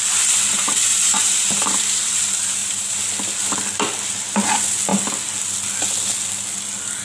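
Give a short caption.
Water sizzling and steaming in a hot pan of semolina fried in ghee.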